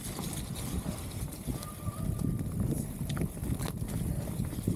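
Nukeproof Mega mountain bike rolling fast down a wet dirt trail: a steady rumble of tyres over the ground with wind buffeting the microphone, and a few sharp clicks and knocks from the bike over bumps in the second half.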